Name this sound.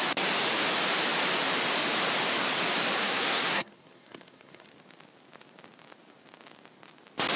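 static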